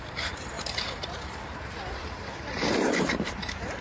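Ice skate blades scraping and gliding over rough natural ice, with a steady haze of outdoor noise and a brief loud burst about three seconds in.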